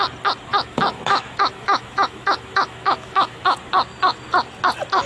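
Loud, high-pitched laughter from an edited-in laughing-meme clip: a steady run of short 'ha' sounds, about four a second, each falling in pitch, stopping just before the end.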